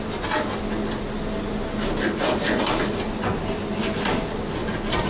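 Scattered light scrapes and clicks of a steel rule and square being set against a sheet-metal panel, with a pencil scratching a marking line.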